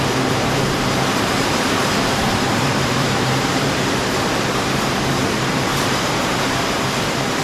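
Steady mechanical drone of silk factory machinery running, with a continuous low hum.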